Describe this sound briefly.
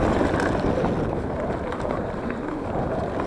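Mountain bike riding fast down a dirt forest trail: wind buffeting the microphone, tyres rolling on the dirt and the bike rattling over bumps.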